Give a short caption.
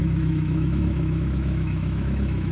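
Selva 115 XSR Tarpon four-stroke outboard running steadily with its cowling off, a loud, even engine note.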